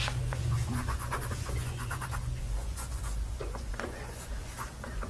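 Pencil scratching on paper in many short, quick strokes as a drawing is shaded.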